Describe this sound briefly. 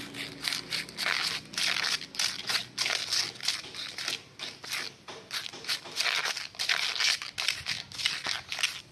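Dry leaves crackling and crunching as a toddler crumples them and presses and pushes them along concrete, in two stretches of rapid crackles.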